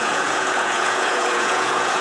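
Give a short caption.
HO-scale brass model 2-10-2 steam locomotive running along the track: steady whirring of its electric motor and gears, with a faint wavering hum.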